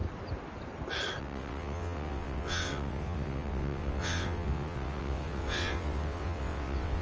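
Short, forceful exhalations, one about every one and a half seconds, in time with repeated swings of a heavy wooden stick used as a clubbell.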